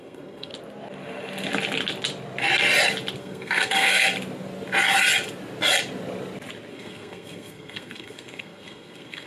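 A silicone spatula scraping chopped chocolate off a wooden cutting board into a mixing bowl: about four loud scraping strokes in the first half, then only faint sounds.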